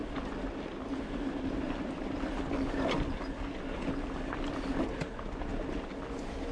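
Commencal Meta TR 29 mountain bike rolling down a stony dirt singletrack: tyres on dirt and stones, the bike rattling and knocking, a steady hum and wind on the microphone, with a sharp knock about two and a half seconds in.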